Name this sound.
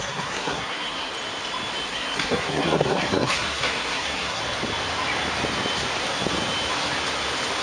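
street ambience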